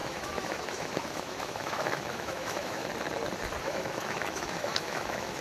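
Rain falling on a flooded street: a steady hiss of drops pattering on standing floodwater, with many small scattered ticks.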